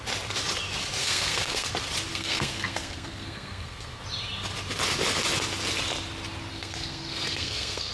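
Footsteps in dry leaf litter, then rustling and flapping as a freshly shot wild turkey gobbler is grabbed and lifted, its wing feathers brushing and beating. The loudest rustling comes about a second in and again about five seconds in.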